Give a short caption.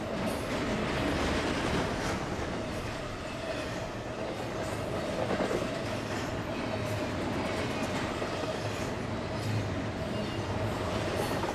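Norfolk Southern freight cars rolling past close by: wheels clacking over rail joints, with a steady squeal from the wheels.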